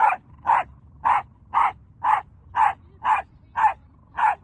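A corgi barking over and over at a shiba inu, with nine barks at an even pace of about two a second.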